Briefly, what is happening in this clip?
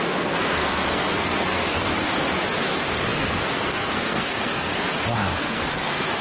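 Mountain stream rushing over rocks.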